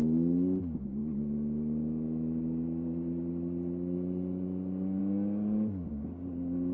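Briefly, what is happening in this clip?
2023 Yamaha MT-09's 890 cc inline-three through a LeoVince LV Race exhaust, holding a steady cruising note.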